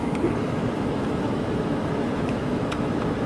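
Steady road and engine noise heard from inside a moving car, a low even rumble.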